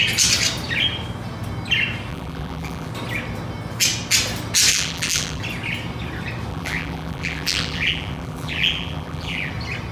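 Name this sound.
budgie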